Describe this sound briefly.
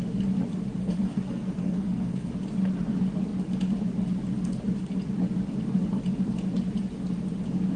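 Steady low rumbling drone of an ambient background soundtrack, unchanging throughout, with faint scattered ticks over it.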